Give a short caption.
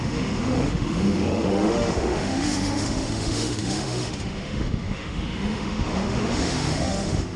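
Dirt bike engines running hard in a pack, the nearest bike loudest, its pitch rising and falling repeatedly as the throttle is worked.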